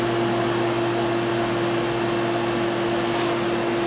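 Steady electrical hum with a faint hiss, unchanging throughout.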